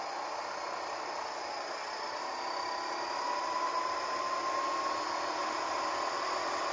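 Go-kart engine running under throttle. Its pitch rises steadily from about halfway through as the kart accelerates out of a corner, over a steady hiss of wind.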